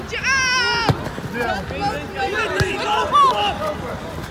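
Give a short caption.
Players and spectators calling out across a soccer pitch.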